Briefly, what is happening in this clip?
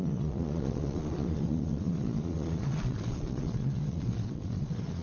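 Skis running fast over slushy spring snow, a steady hiss under a low rumble of wind buffeting the camera's microphone.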